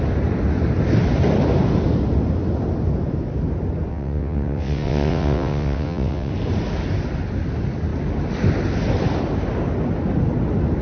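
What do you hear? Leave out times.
Sea waves washing up on a coarse coral-sand and shell beach.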